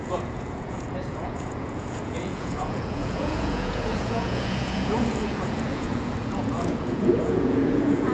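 Distant, indistinct voices talking over steady street and traffic noise, growing somewhat louder toward the end.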